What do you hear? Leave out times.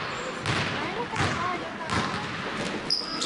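A basketball being dribbled on a hardwood gym court, about five bounces spaced evenly, with short high squeaks from sneakers on the floor between them.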